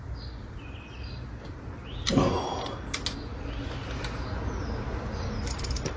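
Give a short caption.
Hand tools working bolts on a Honda C70 engine.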